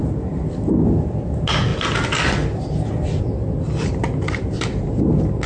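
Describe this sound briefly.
Small plastic toy pieces handled.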